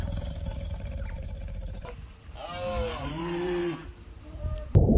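Lion vocalizing: a low rumble, then a drawn-out call that rises and falls about two and a half seconds in. About five seconds in it cuts abruptly to louder underwater noise with a steady whale call.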